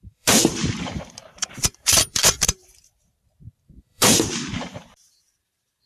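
.308 Winchester rifle firing twice, about 3.7 seconds apart, each shot trailing off in a short echo. Between the shots comes a quick run of four or five sharp clicks.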